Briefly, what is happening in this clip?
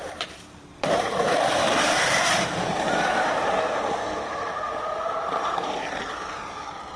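Skateboard on street pavement: a few sharp clacks of the board.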